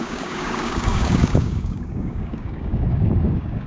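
Wind buffeting the microphone over the steady rush of a shallow creek running through the breach in a beaver dam.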